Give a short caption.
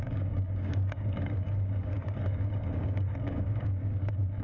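Steady, loud low rumble of a bicycle rolling over a paved path, with tyre and frame vibration carried through the seat-post camera mount into a GoPro Hero 2.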